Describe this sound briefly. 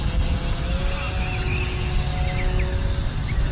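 Wind rumbling on the microphone, with the faint hum of a small RC trainer plane's 1806 brushless motor and propeller flying at a distance, its note coming and going.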